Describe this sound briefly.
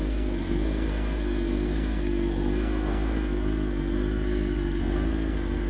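Superbike engine idling steadily, with a deep low rumble and no revving.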